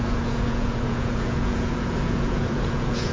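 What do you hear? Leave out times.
Interior ride noise of an Irizar ie tram battery-electric bus cruising: steady road and running noise with a constant electric drive hum.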